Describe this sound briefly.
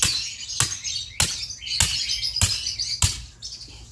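A hammer driving a stake into the ground.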